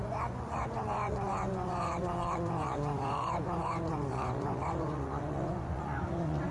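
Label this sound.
cat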